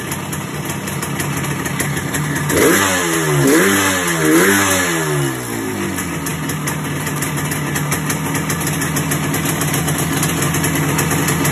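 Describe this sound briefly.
Yamaha RD350's air-cooled two-stroke parallel twin running.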